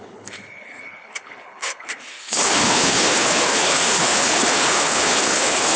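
Hypertherm 45 A plasma cutter on a CNC table, quiet at first, then firing its arc about two seconds in with a sudden loud hiss that runs on steadily as it cuts 6 mm stainless steel plate.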